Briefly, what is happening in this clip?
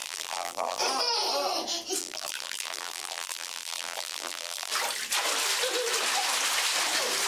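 Bathwater being splashed hard and continuously by a toddler's hands and feet, a dense hissing wash of splashes that stops briefly a few times.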